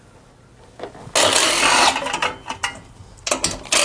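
Milwaukee cordless impact driver running in two short bursts, about one and a half seconds in and again near the end, loosening screws on the leaf blower's cylinder shroud.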